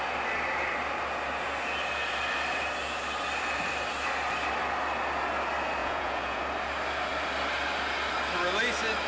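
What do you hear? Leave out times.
Vacuum tube lifter running: a steady loud rush of air drawn through the suction tube by its vacuum blower, over a steady low motor hum.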